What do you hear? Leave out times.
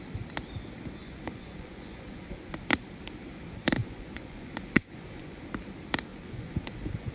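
Split-wood campfire crackling: about a dozen sharp pops come at irregular intervals over a steady low background.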